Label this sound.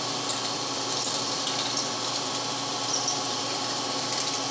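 metal lathe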